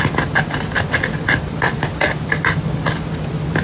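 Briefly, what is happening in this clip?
Metal-tipped tool scratching and scraping pressed eyeshadow out of a palette's pans, in quick, faint scratching strokes that come in spells with short pauses.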